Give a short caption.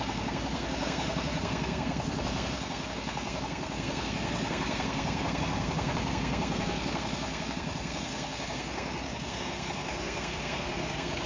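Homemade engine-driven bandsaw mill running steadily with a fast, even low pulse, its blade sawing lengthwise through a teak log.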